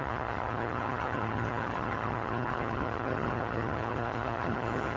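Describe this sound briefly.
Passenger train hauled by a BB25500 electric locomotive running at speed, heard from an open carriage window: a steady rumble of wheels on rail with wind.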